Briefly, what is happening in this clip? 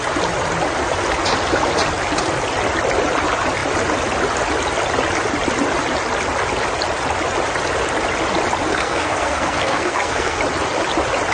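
Shallow, rocky forest creek flowing over stones.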